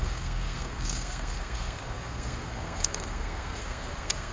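Tissue paper rustling and crinkling in a few short bursts as it is pulled out of a new flat shoe, over a steady low rumble.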